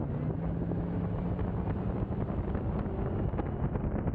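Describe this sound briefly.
Bösch 560 runabout's MerCruiser inboard engine running at speed.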